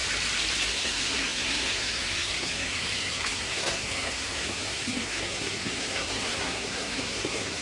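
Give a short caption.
Steady hiss of water splashing and trickling in a koi tank, over a steady low hum, with a few faint ticks.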